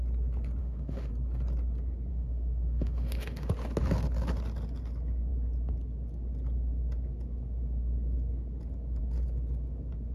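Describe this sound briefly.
A cardboard shipping package being handled, its paper rustling and scraping in a few short bursts.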